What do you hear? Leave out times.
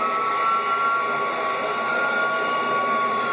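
Airbus A300B4-203's General Electric CF6-50 turbofan engines running at taxi power.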